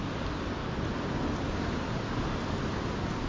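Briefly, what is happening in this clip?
Steady wash of ocean surf breaking on a beach, mixed with wind noise on the microphone.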